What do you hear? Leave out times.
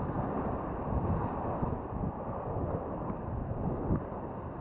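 Loud, continuous rushing and churning of a flooded whitewater river, heard from a kayak running the rapids; the sound is dull and muffled, with little high hiss.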